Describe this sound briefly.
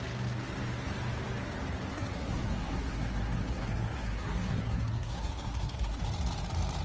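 Monster truck engines running loudly at low revs, a steady low note, as the trucks drive slowly around the arena floor.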